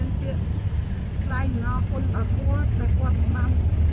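A steady low engine rumble, as of a vehicle idling, with a woman talking over it.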